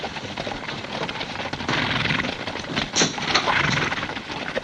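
Horses' hooves clattering in quick, irregular beats.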